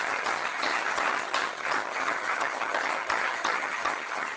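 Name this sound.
applause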